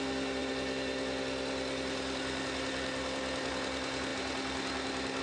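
Small stationary engine driving a grain mill, running steadily at constant speed with an even drone and a fine, rapid low pulsing.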